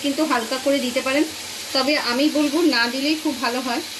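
Oil sizzling in a wok as onion and spice paste fry, a steady hiss that comes through alone in a short pause about one and a half seconds in.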